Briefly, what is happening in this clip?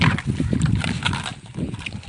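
Irregular footsteps on a muddy dirt path, with brushing and rustling of plants along the way.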